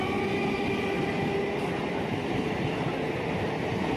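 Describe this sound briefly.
Eastern Railway EMU local train moving alongside the platform, its traction motors giving a whine that slowly rises in pitch as it gathers speed, over the rumble of wheels on the rails.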